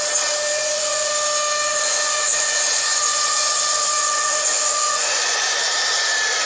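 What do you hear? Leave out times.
CNC router spindle whining steadily as the cutter routes grooves into a wood-grain board, with a hiss of cutting over the whine.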